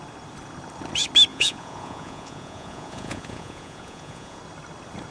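A chickadee calling: three quick, high, sharp notes about a second in.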